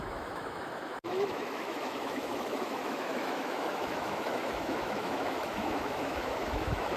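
Mountain stream flowing with a steady rush of water, briefly cutting out about a second in.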